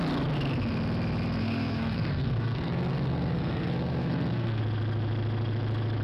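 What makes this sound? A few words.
car engine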